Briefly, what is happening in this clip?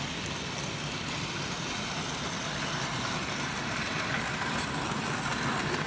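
Hornby OO gauge model of a BR 38xx steam locomotive hauling a long goods train past on sectional track: the steady whirr of its small electric motor and the rattle of the wagons' wheels running over the rails.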